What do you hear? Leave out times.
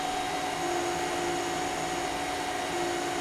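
Cooling fan on a 2.5-watt diode laser module running with a steady whoosh while the laser cuts wood. Brief pitched whines come and go several times as the stepper motors drive the laser through its moves.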